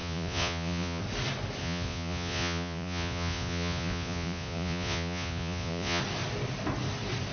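Hands in thin plastic gloves kneading soft mashed sweet potato dough on a metal tray: the gloves crinkle and the dough squishes in irregular strokes, roughly one a second.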